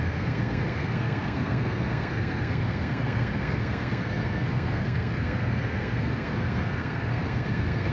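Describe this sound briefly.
Steady running noise inside a passenger train carriage at speed: an even rumble and rushing with a faint high whine, unchanging throughout.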